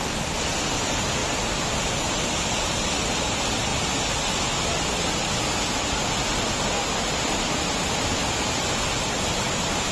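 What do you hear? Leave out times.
Loud, steady rush of river rapids and waterfall, white water pouring over rocks.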